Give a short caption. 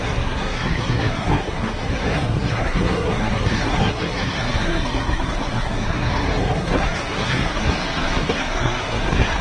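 Heavy wind buffeting an action camera's microphone as the mountain bike it rides on descends a dirt singletrack at speed, mixed with the rattle of the bike over trail bumps.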